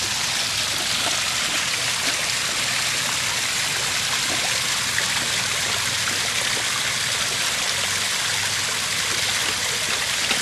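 Small rock waterfall spilling steadily into a backyard pond: an even, continuous rush and splash of falling water.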